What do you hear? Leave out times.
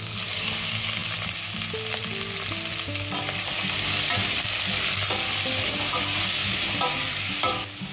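Chopped garlic and onions sizzling in hot oil in a stainless steel pan, stirred and scraped with a wooden spatula.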